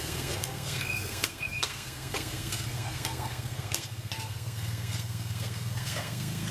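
Yangzhou fried rice being stir-fried in a large wok: the metal spatula and ladle scrape and knock against the pan many times as the rice sizzles, over a steady low hum.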